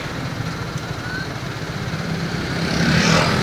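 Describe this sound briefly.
Motorcycle engine running at low speed in slow traffic, faint.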